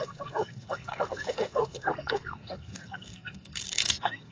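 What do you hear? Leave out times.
Grey francolin giving soft clucks and short chirps.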